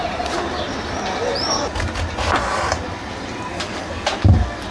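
Kitchen knife slicing through a zucchini onto a plastic cutting board: a couple of short knocks about two seconds apart, the second with a dull thud, over a quiet background with a faint chirp near the middle.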